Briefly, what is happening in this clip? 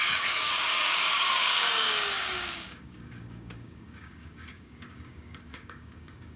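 Angle grinder with a cut-off wheel cutting through the steel scooter frame, cutting out the damaged engine-mount section.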